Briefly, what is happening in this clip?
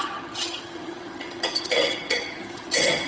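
Steel screw clamps being set and tightened onto a steel channel, a homemade brake: a string of sharp metal clanks and clinks with a short ring as the clamp bars and pads knock against the steel.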